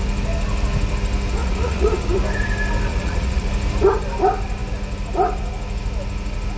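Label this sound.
dog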